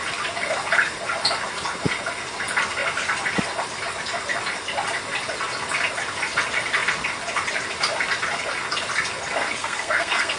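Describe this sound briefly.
Domestic cat eating food off its paw: a steady run of soft, irregular wet clicks from licking and chewing, with a few sharper clicks here and there.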